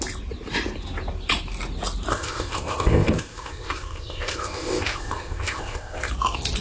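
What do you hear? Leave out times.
Close-miked chewing and wet mouth sounds of a person eating biryani rice and curried meat by hand: many small smacks and clicks throughout.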